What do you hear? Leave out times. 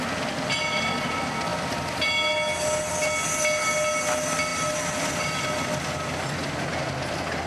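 Narrow-gauge steam train passing slowly through a rail yard, its cars rolling and clattering over the track with a ringing tone over the noise.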